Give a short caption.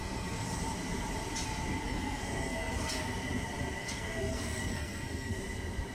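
Electric subway train on open track running past close by. Its rumble swells as it nears, with a string of sharp clicks from the wheels over rail joints. Later a high steady wheel squeal sounds alongside tones that fall in pitch as the cars go by.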